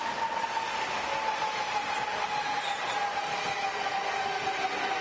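Electric train running on the tracks: loud, steady rolling noise with a high whine that slowly drops in pitch throughout.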